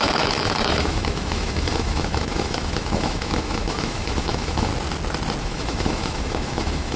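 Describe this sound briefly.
Ground fountain firework crackling densely as it sprays sparks, a rapid, irregular spatter of sharp pops.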